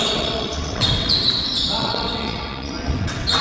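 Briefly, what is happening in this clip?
Basketball game in a large gym: a basketball bouncing and slapping on the hardwood court, with players calling out to each other, all echoing in the hall.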